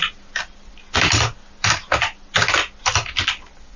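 Typing on a computer keyboard: about a dozen separate keystrokes in irregular clusters, some in quick pairs, as a few words are typed.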